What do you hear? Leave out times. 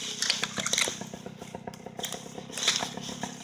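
Rokon two-wheel-drive motorbike engine running steadily under load as it climbs a steep slope towing a deer, with the dragged carcass and tyres scraping and crackling through dry leaves.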